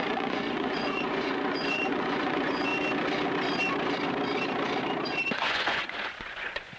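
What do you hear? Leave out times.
Road roller engine running steadily.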